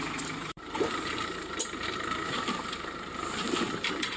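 Suzuki Jimny's engine running at low revs as it crawls over a rocky track, with a few sharp knocks scattered through. A brief break in the sound comes under a second in.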